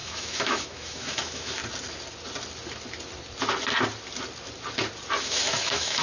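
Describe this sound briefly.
Poly deco mesh rustling and crinkling in short, irregular bursts as it is bunched by hand and pipe cleaners are twisted around it.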